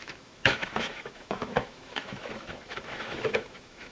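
Plastic packaging bags crinkling and rustling as they are handled in a cardboard box, in irregular short crackles, with a sharper tap about two thirds of a second in.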